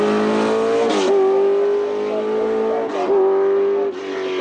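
Racing car engine accelerating hard through the gears, its pitch climbing and then dropping sharply at upshifts about a second in and again around three seconds, before it eases off near the end.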